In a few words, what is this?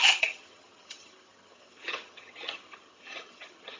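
apple chewing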